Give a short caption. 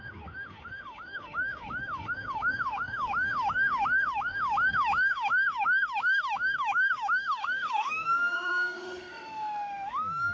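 Fire apparatus sirens on an emergency run.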